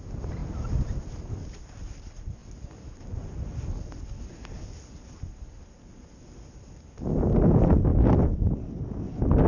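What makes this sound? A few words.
skiing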